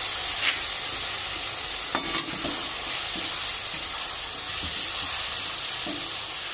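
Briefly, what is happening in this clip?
Boiled green jackfruit and potato cubes sizzling in hot oil in a steel karahi, just given turmeric, salt, spices and a splash of water: the masala frying stage. A steel spatula stirs them, with a few clicks against the pan.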